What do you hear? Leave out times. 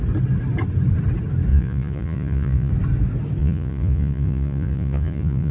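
Car driving on a dirt road, heard from inside the cabin: a steady low rumble of engine and tyres.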